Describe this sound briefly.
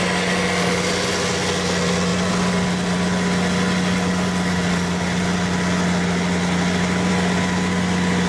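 Case IH Magnum 310 tractor engine running at a steady, unchanging drone under load while pulling a subsoiler through the ground.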